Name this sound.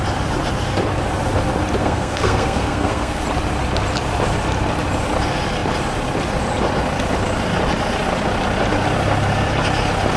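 car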